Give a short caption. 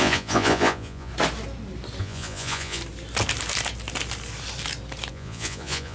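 Plastic trading-card packaging being handled, crinkling and tearing in short irregular crackles.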